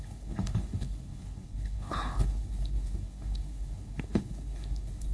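Metal spoon spreading thick Lotus Biscoff cookie spread over soft white bread: quiet sticky smears with a few small clicks, and a soft breath about two seconds in.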